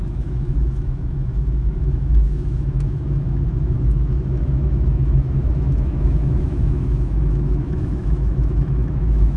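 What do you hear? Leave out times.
Steady low road rumble inside a moving car's cabin.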